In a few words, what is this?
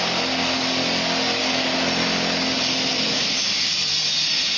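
engine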